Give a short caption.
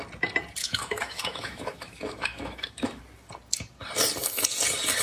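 Close-miked eating sounds of raw sea cucumber in chili sauce: gloved hands squishing and dipping the wet pieces in the sauce bowl, with dripping and small clinks against the ceramic bowl. There are three louder wet, hissing bursts.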